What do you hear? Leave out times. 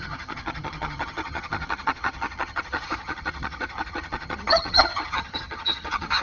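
Dobermans panting rapidly and steadily.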